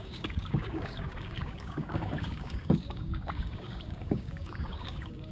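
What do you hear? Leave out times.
Kayak paddling on open water: paddle strokes splashing under a steady low rumble, with a few sharp knocks.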